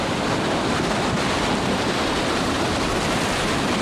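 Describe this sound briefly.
River whitewater rushing and churning loudly around a kayak running a rapid, with waves breaking over the bow and spray splashing at close range. The rush stays steady, swelling briefly a few times.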